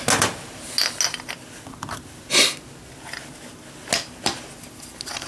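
Small metal engine parts clinking and knocking on a workbench as they are handled and set down: a few sharp taps, mostly in pairs near the start and again near the end, with a brief rustle in the middle.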